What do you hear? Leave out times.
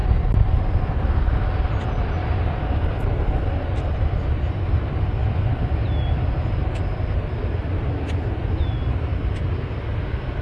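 Jet airliner's engines rumbling, the deep roar slowly fading as the aircraft moves away.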